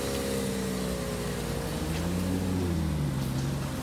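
Two-rotor rotary engine of a custom FD Mazda RX-7 idling, its pitch rising slightly about two seconds in and settling back about a second later.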